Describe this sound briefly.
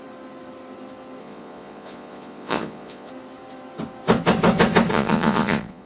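MIG wire welder tack-welding a sheet-metal patch panel onto a car's frame rail. Several short bursts of arc crackle come with pauses between them.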